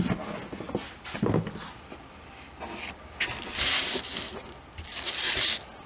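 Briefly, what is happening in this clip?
Handling sounds of a palm sander being moved by hand and set down on a wooden board.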